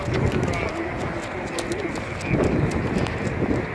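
Footsteps and a dog's nails clicking and scuffing on asphalt as a dog walks on a leash, with a louder scuff about two and a half seconds in.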